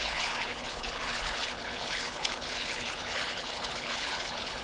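Noodles and sauce sizzling in a wok as they are tossed with chopsticks, a steady hiss. A single light tap comes about two and a half seconds in.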